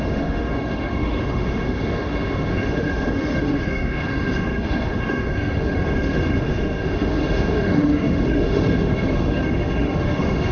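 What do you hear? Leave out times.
Loaded freight gondola cars rolling past close by, their steel wheels clattering and rumbling along the rails, with a thin, steady high ringing tone above the rumble.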